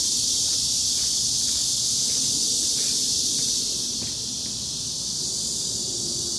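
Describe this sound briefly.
Chorus of cicadas in summer trees.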